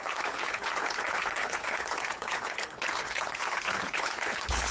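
Audience applauding, a dense, even clatter of many hands clapping. A low thump comes near the end.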